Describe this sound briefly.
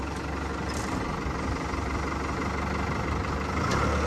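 Farm tractor engine running steadily.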